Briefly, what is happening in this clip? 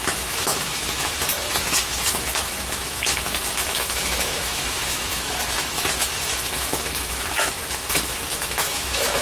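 Fried rice sizzling on a hot electric grill plate, a steady hiss with scattered crackles and pops as the rice crisps into a crust (nurungji).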